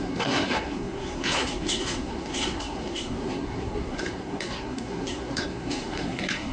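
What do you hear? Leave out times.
Soft scrapes and light clinks of glass dishes and a spoon, as a small glass dish of dip is handled beside a glass bowl.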